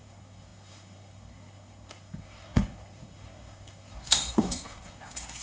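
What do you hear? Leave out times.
German Shepherd puppy moving about.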